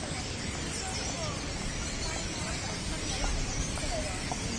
migratory birds @ Frankfurt Hauptwache
Hundreds (thousands???) of migratory birds assembling in the sycamore trees before they take off to their winter residence. Recorded at Hauptwache, maybe one of the ugliest, highly frequented places downtown Frankfurt. You
e also going to hear some funny pedestrians comments...